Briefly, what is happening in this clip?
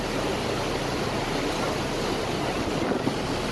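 Wind rushing over the microphone on the open deck of a moving ferry, over a steady wash of water.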